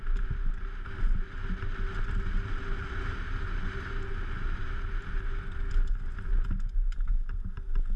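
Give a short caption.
Heavy wind noise buffeting the microphone, mixed with the continuous rattle and clatter of a mountain bike descending a rough forest trail, tyres rolling over dirt, roots and leaves.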